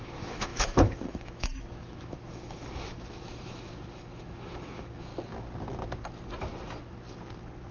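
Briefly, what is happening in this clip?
Metal hand tools clinking and scraping on a motorcycle's front brake caliper as it is unbolted and taken off the fork. Scattered small clicks.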